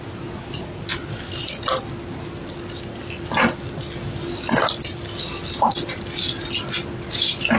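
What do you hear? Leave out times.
Lemon halves squeezed by hand over a knife blade, the juice dripping and spattering into a bowl of pickling liquid.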